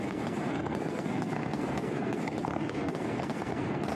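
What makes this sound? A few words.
fireworks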